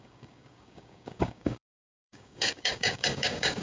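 Wire whisk beating eggs in a ceramic dish: quick, even clinks of the whisk against the dish, about six a second, starting about two and a half seconds in after a near-silent pause with a couple of faint knocks.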